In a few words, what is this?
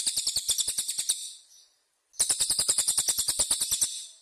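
songbird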